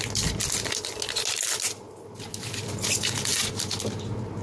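Foil trading-card booster pack wrapper crinkling and being torn open, a run of sharp crackles that is loudest about one and a half seconds in, with a short lull after.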